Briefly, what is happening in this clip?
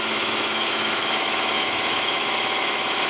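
Compressed-air shop equipment running steadily during a run-time test of a 3/8-inch air impact on an oil-free air compressor.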